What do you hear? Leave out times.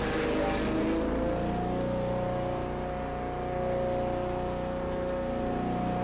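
Forage chopper running steadily with a steady whine, while bundles of leaves are fed into its top hopper and shredded.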